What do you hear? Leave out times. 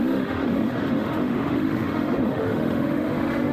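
Dirt bike engine running while being ridden, its pitch rising and falling continuously with the throttle.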